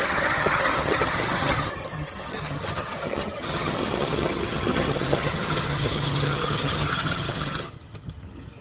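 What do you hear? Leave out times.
AZL Z scale Norfolk Southern SD70 model locomotive running on its track: a steady whirr of its small motor and gearing.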